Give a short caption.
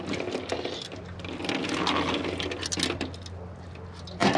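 An aluminium soda can torn open by airsoft BBs being handled: the thin metal crinkles and soda pours and splashes out of the holes onto a plastic table.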